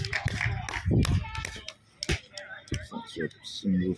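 One person clapping close by, about four or five sharp claps a second for the first couple of seconds, then a last clap, in applause for a good shot.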